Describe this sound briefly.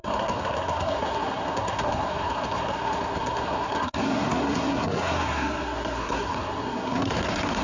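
KTM EXC 200 enduro's 200 cc two-stroke engine idling steadily through its long silencer.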